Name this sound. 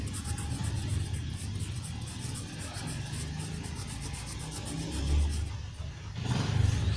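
marker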